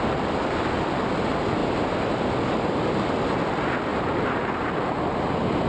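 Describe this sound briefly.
Airflow rushing steadily over a camera microphone mounted on a hang glider's wing during flight. The noise swells slightly a few times.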